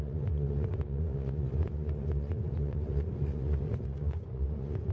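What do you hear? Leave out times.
A car's engine and road noise heard from inside the cabin while driving, a steady low rumble with a constant hum, and a few brief clicks.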